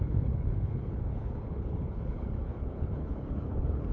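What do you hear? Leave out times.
Steady low rumble of a vehicle driving along a road, heard from on board.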